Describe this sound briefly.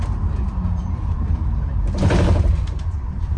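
Steady low rumble of a bus running, heard from inside the passenger cabin.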